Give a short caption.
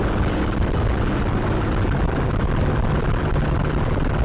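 A motorcycle running at speed, its engine mixed with heavy wind rushing over the microphone. The sound is loud and steady throughout.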